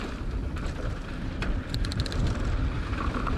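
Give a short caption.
Mountain bike riding fast down a dirt enduro trail: steady wind rumble on the microphone over tyres on dirt, with the bike's chain and frame rattling.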